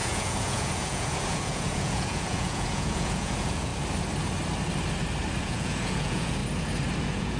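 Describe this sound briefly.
Class 47 diesel locomotive D1924 running past.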